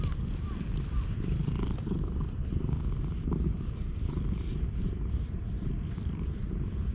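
Stray brown tabby cat purring steadily close to the microphone, a low continuous rumble, as it is rubbed under the chin: a contented purr.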